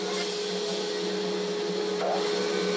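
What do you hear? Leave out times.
Bandsaw running with a steady hum while its blade cuts through a wooden block fed along the fence. The cutting sound comes and goes over the hum as the wood is pushed through.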